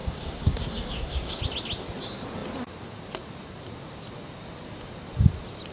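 Outdoor garden ambience with a small songbird singing one quick run of short, high notes about a second in. The background drops quieter about three seconds in, and a single low thump, such as wind or handling on the microphone, comes near the end.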